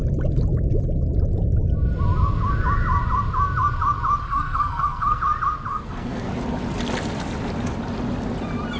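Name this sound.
goose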